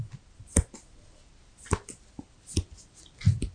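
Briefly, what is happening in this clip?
Sleeved trading cards handled on a playmat: a string of sharp clicks and taps as cards are gathered up and set down.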